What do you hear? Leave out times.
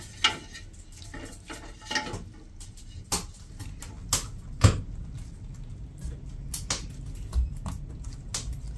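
Irregular clicks, crackles and rustles of soaked wicker rods being handled and woven into wicker basketwork.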